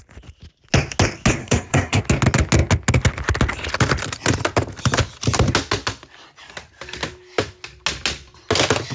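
Rapid, hard, irregular keystrokes and thunks, dozens of them, starting about half a second in: frantic typing of a password.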